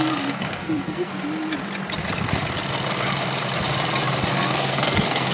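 Sewing machine running steadily as it stitches a seam along a strip of cotton fabric.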